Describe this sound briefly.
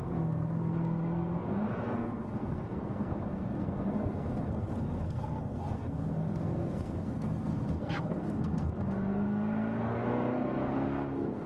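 Jaguar F-Type SVR's supercharged 5.0-litre V8 heard from inside the car while driving.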